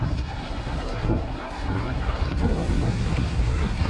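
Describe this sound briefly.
Wind buffeting the camera microphone while a mountain bike rides down a dirt singletrack, with a steady low rumble from tyres on the trail and many short rattles and clicks from the bike over bumps.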